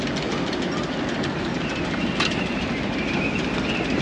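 Strong wind blowing across the microphone: a steady rush with scattered light clicks.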